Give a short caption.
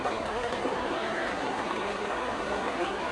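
Shallow river running steadily over rocks.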